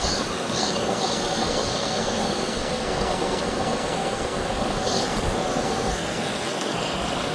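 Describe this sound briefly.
Steady heavy rain hissing on a tarp.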